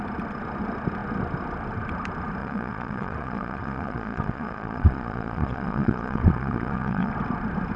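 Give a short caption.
Muffled underwater noise from a submerged camera: a steady rumbling hiss.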